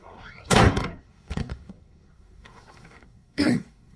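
A door slams shut about two-thirds of a second in, followed by a smaller knock about a second later. Another short, sharp sound comes near the end.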